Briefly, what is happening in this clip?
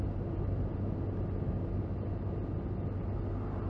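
Motorcycle riding at a steady speed: a steady low engine hum under an even rush of wind and road noise.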